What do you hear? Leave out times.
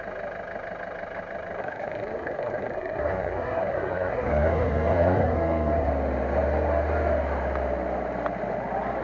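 Off-road 4x4's engine revving hard and labouring through deep mud, its pitch rising and falling as the driver works the throttle.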